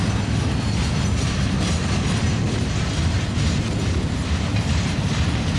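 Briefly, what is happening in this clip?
Freight train's boxcars and covered hoppers rolling steadily past, steel wheels clacking over the rail joints, with wind buffeting the microphone.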